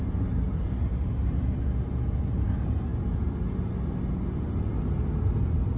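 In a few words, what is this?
van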